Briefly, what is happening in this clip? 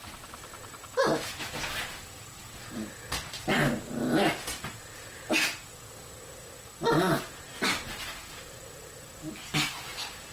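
Lhasa apso puppy barking and growling at its own reflection in a mirror: about nine short outbursts at irregular intervals, a few running into two or three quick barks together.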